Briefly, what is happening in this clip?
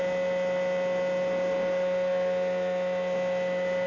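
Model airplane's motor and propeller heard from the onboard camera, running at a steady high whine.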